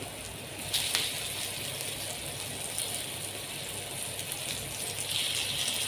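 Hot tempering oil with mustard seeds, curry leaves and green chillies sizzling in a frying pan as steamed idlis are laid into it. The hiss is steady and gets a little louder with a light tap a little over half a second in.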